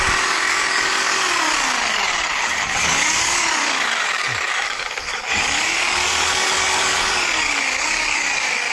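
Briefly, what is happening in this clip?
Reciprocating saw (Sawzall) cutting scrap metal.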